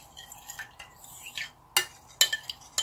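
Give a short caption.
Light clinks and knocks of kitchen utensils and dishes being handled, about half a dozen spread out with quiet between them.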